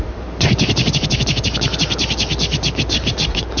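Prize wheel spinning, its rim pegs flicking past the pointer in a fast run of faint ticks that slows as the wheel coasts down and stops shortly before the end.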